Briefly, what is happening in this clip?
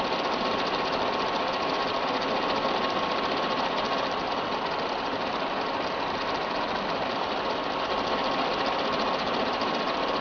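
Milling machine running with an end mill cutting a recess into a clamped metal workpiece: a steady whir carrying a constant high tone.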